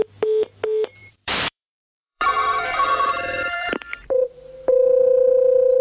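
Telephone line tones between two calls. First three short beeps of a busy tone, as the other party hangs up. After a click and a brief gap comes about a second and a half of telephone ringing, then a steady ringback tone as the next call connects, which is the loudest sound here.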